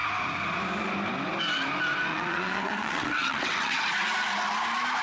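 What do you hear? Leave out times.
Drift cars sliding one after another, engines revving hard and falling away again and again as the throttle is worked, with tyres squealing through the slides.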